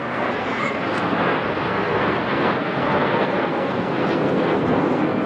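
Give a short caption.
Jet engine noise from a formation of six Kawasaki T-4 jet trainers flying overhead, each with twin turbofans.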